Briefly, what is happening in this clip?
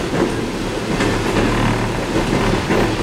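Steel wheels of a moving rail car rolling over the track with clicking and rattling.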